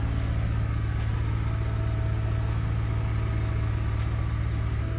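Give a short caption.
Small red Honda gasoline pony motor on a lowboy trailer, just started and running with a steady hum; it drives the trailer's hydraulics.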